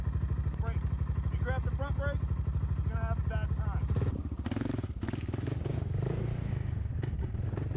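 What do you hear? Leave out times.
Honda TRX700XX sport quad's single-cylinder engine idling steadily.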